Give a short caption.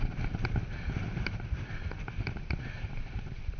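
Mountain bike rolling fast over a dry dirt trail: tyre noise on the hardpack with a constant run of small rattles and knocks from the bike over bumps, over a low rumble.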